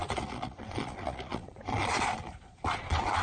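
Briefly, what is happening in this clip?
Glue, shaving cream and contact-solution slime being stirred with a wooden craft stick in a plastic bowl: a run of irregular scraping, sticky strokes as the slime starts to form.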